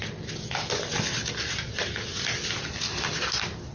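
Paper wrapper of an old gauze bandage crinkling as it is handled: a run of soft, irregular crackles that stops shortly before the end.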